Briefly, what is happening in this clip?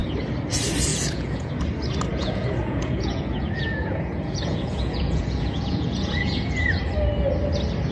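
Outdoor ambience with small birds chirping repeatedly in the background.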